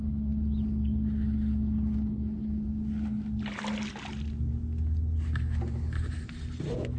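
A boat motor running steadily with a low hum, and a brief rushing noise about four seconds in.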